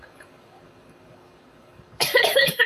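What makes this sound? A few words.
laughter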